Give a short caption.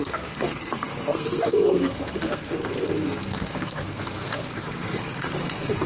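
A flock of domestic plosur racing pigeons cooing, several birds overlapping without a break.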